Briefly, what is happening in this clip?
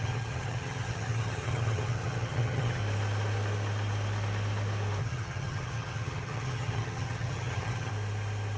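Heavy diesel engine of earth-moving machinery running steadily: a loud, deep, even drone that does not change in pace.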